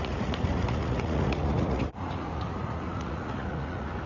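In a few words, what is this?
traffic noise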